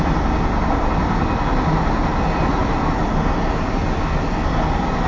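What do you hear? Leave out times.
Steady running noise of an SJ InterCity passenger train at speed, heard from inside its rear coach: an even rumble of wheels on the rails, without breaks or regular rail-joint clicks.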